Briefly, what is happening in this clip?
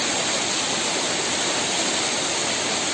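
Shallow, rocky mountain stream rushing over stones and small rapids: a steady, unbroken rush of water.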